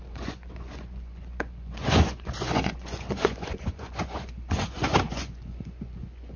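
Frozen-food packages being handled in a chest freezer: plastic bags and cardboard boxes rustling and crinkling in several short bursts, over a low steady hum.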